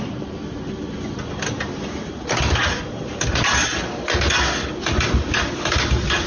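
Irregular clunks and rattling knocks from a stalled TVS Ntorq scooter being rocked and handled on its stand, starting about two and a half seconds in and coming several to a second.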